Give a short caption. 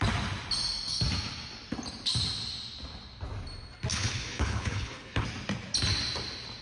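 Basketball bouncing on a hardwood gym floor as it is dribbled and played, with sneakers squeaking on the court. The bounces come at irregular intervals and echo around the hall.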